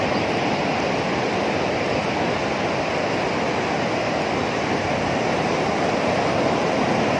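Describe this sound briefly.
Sea surf breaking along a sandy shore: a steady, even rushing of waves.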